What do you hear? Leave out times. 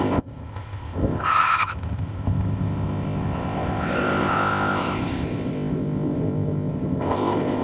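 Harley-Davidson XL 1200 Sportster's air-cooled V-twin engine running during a ride.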